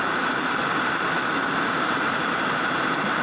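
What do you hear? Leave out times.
Helicopter in flight heard from inside the cabin.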